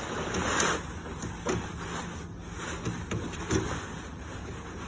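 Camouflage fabric boat-blind cover rustling and dragging as it is pulled and spread over the boat's frame, with a few light knocks.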